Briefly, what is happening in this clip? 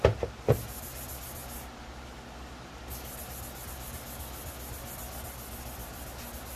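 A plastic helmet shell being hand-sanded with a very fine sanding sponge: a steady scratchy rubbing.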